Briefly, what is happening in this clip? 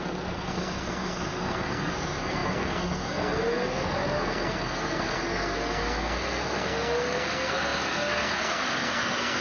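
Mercedes-Benz O405 city bus with a Volgren body pulling away. Its six-cylinder diesel engine runs steadily.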